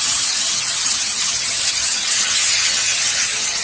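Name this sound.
frying food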